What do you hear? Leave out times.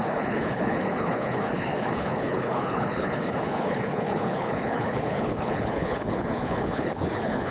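Steady jet engine and airflow noise inside the cockpit of a Navy F/A-18 in flight.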